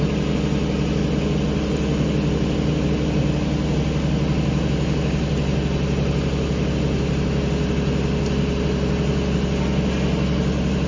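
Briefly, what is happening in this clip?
Excavator's diesel engine running steadily, heard from the machine's cab.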